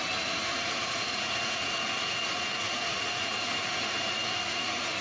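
Electric hand mixer with whisk attachments running steadily on its lowest setting, a loud motor whine, as it beats egg whites in a bowl toward soft peaks. The motor winds down near the end as it is switched off.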